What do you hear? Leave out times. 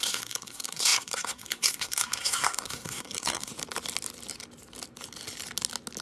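Foil wrapper of a 2018 Donruss football card pack being torn open and crinkled by hand: a run of crackling rips and rustles.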